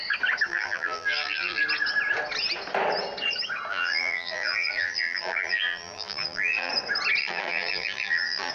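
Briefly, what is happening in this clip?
Many caged songbirds in an aviary chirping, trilling and whistling at once, their calls overlapping without pause.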